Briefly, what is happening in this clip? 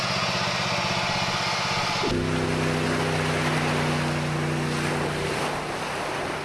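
Jet ski engine running, with rapid pulsing firing.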